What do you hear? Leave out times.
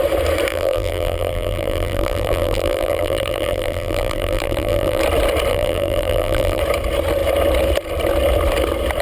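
Mountain bike descending a rough dirt singletrack at speed: a continuous rattling rumble of tyres and bike over the trail, with many small knocks, picked up by a camera mounted on the bike.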